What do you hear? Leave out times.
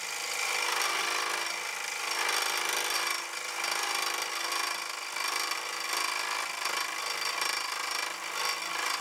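Wood lathe running steadily with its motor's tones, while a skew chisel takes continuous final shaping cuts on a spinning wooden pen blank, with a steady scraping hiss of shavings.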